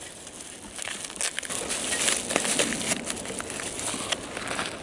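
Plastic crinkling: a Ziploc bag and the plastic wrapping around a ferro rod being handled, a dense run of small crackles that is busiest in the middle.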